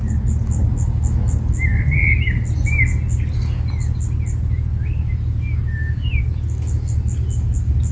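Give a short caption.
Birds chirping and an insect trilling in short, evenly pulsed bursts over a low steady hum.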